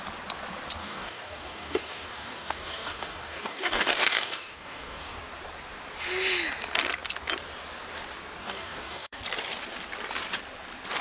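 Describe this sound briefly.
Steady high-pitched insect drone from the surrounding forest.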